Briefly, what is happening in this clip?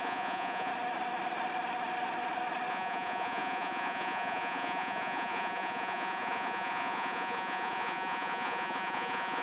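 Small petrol engine of a walk-behind Eliet turf machine running at a steady speed as it is pushed across grass, one even note with no change in pace.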